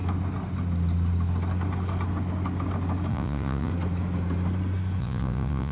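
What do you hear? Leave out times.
Komatsu D51PX bulldozer's diesel engine running steadily under work, its pitch dropping and coming back up a few times, with a few faint knocks.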